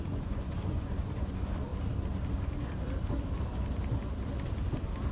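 Escalator running: a steady low rumble from its step and drive machinery.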